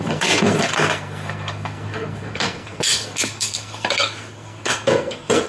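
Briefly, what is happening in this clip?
Kitchenware clattering.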